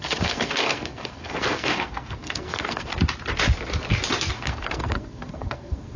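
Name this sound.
handling noise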